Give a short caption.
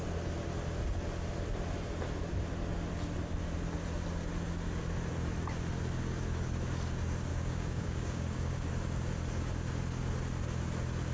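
An engine running steadily, a constant low hum with rumble.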